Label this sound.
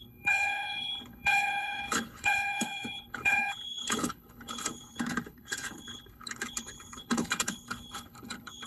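fire alarm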